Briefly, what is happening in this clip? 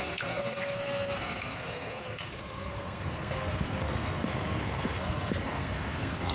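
Field insects such as crickets chirping: a steady high-pitched buzz.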